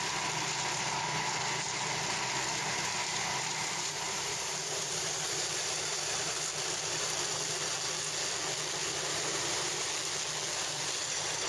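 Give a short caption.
Orec AHRC662 walk-behind flail mower running steadily under load as it mows through tall grass and weeds, its engine sound mixed with a dense, even rushing noise from the cutting.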